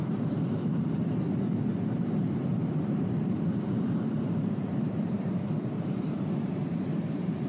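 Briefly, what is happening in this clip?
Airliner cabin noise in flight: a steady, loud rush of engine and airflow noise, heaviest in the low range, with a few faint clicks.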